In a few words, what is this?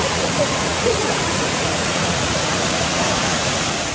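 waterfall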